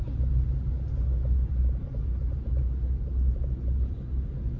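Steady low rumble of a vehicle driving slowly through floodwater, heard from inside its cabin.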